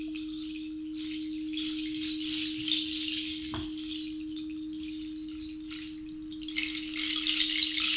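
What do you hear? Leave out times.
Alchemy crystal singing bowl ringing one steady tone while a seed-pod rattle is shaken.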